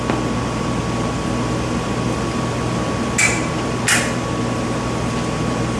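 A steady low hum with a faint constant high whine over it, like a fan or electrical equipment running, with two faint ticks about three and three and a half seconds in.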